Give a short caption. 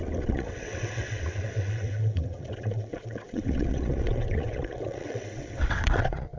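Underwater water noise: a muffled low rumble and swish that swells and fades.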